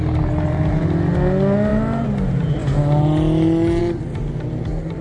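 Car engines from a procession of cars driving round a racing circuit, running steadily, with engine notes rising in pitch twice in the middle as cars accelerate; the sound eases a little near the end.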